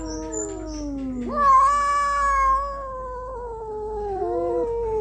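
Tomcats yowling at each other in a standoff over a female. The caterwauls are long, drawn-out and wavering, running on without a break, and the loudest swells about two seconds in.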